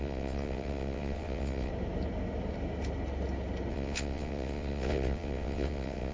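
A car's engine idling, heard inside the cabin as a steady low hum, with a couple of light clicks about four and five seconds in.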